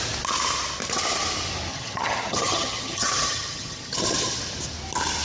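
Pickleball rally: paddles striking the plastic ball and the ball bouncing on the court, a quick, irregular run of sharp pops, each echoing briefly in a large hall.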